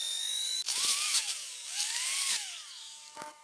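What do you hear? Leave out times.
Electric hand drill drilling into a steel tube: the motor whines up, runs steady, stops briefly and runs again.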